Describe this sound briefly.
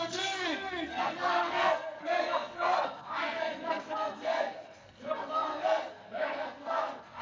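A crowd of protest marchers chanting slogans in unison, loud shouted phrases repeated in rhythm.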